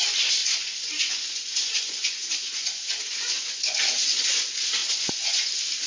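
Rustling and shuffling of several people moving about on a stone floor, with faint murmurs and one short knock about five seconds in.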